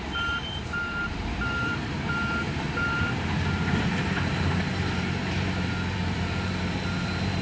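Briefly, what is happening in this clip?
Heavy construction machine's reversing alarm beeping steadily over the running diesel engines of a wheel loader and dump truck.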